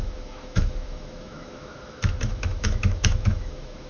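Computer keyboard keys being typed in two short runs of clicks, with a pause of about a second and a half between them.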